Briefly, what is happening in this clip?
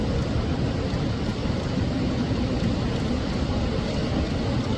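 Steady low rumbling background noise with faint voices mixed in.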